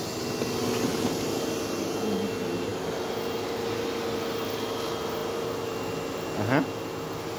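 New upright carpet vacuum cleaner running steadily, a constant whine over rushing air. A short squeak rising quickly in pitch comes about six and a half seconds in.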